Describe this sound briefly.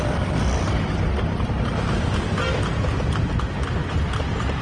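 Hooves of the small horse pulling a two-wheeled tonga clip-clopping on the road at a steady trot, over a constant low rumble from the ride.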